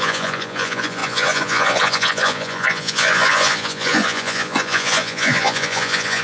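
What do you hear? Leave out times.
Clear plastic parts bag and the crumpled brown paper inside it crinkling as hands handle and open it, in irregular bursts.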